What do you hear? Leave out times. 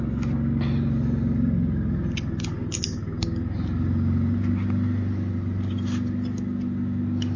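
Plastic Lego bricks clicking and rattling as they are handled, picked from a plastic tray and pressed together, in scattered clusters of small clicks. A steady low hum runs underneath.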